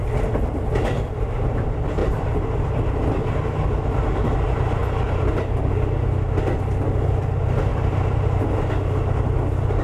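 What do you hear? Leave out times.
Diesel railcar running along the line, heard from inside the car.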